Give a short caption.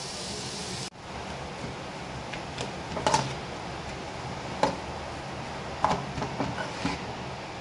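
Onions frying in oil in a pan with a steady sizzle, a spatula stirring and knocking against the pan now and then.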